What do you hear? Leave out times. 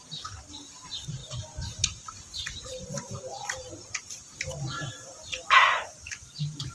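Close-up eating sounds of a person eating tamarind by hand: many small mouth clicks, lip smacks and chewing noises.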